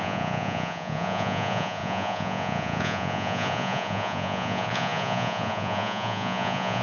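An engine running, its speed drifting up and down, with two sharp knocks about two and a half and four and a half seconds in.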